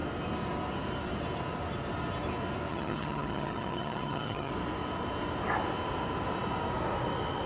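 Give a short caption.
Liebherr harbour mobile crane hoisting a container: a steady machinery drone with high steady whines.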